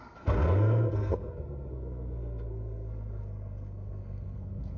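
Chevrolet Camaro SS 6.2-litre V8 with a muffler delete starting up: a loud flare for about a second, then settling into a steady idle.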